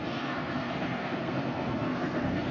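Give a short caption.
Twin ALCO WDG3A diesel-electric locomotives hauling a container train, their engines running with a steady drone that grows louder as they approach.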